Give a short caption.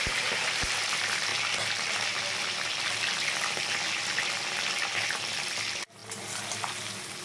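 Giant freshwater prawns sizzling in hot oil in a kadai.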